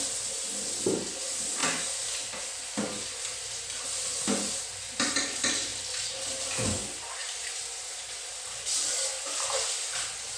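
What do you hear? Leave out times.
Kitchen tap running into a stainless-steel sink while pans and dishes are washed, with repeated clatter and knocks of metal pans against the sink.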